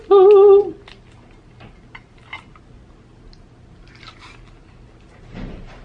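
A woman hums a short, wavering "mmm" of enjoyment, about a second long, at the start. Faint crunching and wet clicks of eating fried chicken wings dipped in sauce follow.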